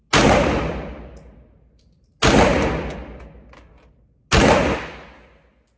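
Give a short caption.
Manurhin-built Walther P1 9mm pistol fired in slow single shots.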